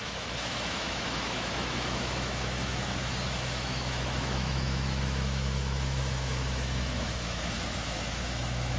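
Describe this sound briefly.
Vehicles ploughing through deep floodwater, a rushing, churning noise of water and spray that grows louder.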